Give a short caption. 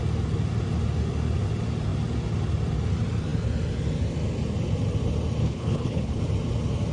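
Beechcraft Debonair's piston engine and propeller droning steadily, heard inside the cabin in flight.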